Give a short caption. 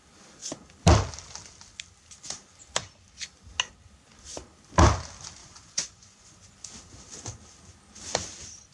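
Helko Werk Tasmanian felling axe chopping into a standing tree trunk.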